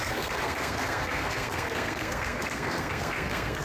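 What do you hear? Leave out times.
Audience applauding.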